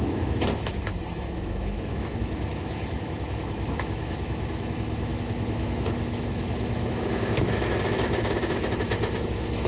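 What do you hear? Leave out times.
Peterbilt 520 Heil rear-loader garbage truck packing a heavy load: the hydraulic packer blade cycles with a steady engine and hydraulic hum, and a few loud bangs and knocks come from the hopper as the bags are compacted.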